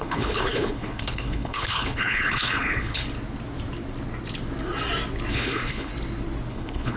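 Metal spoon clinking and scraping against a bowl of yukgaejang soup while eating, a few sharp clinks in the first three seconds and another near the end.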